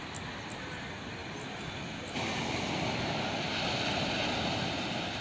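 Steady rushing noise with a jittery low rumble, typical of wind buffeting the microphone outdoors. It jumps louder abruptly about two and a half seconds in.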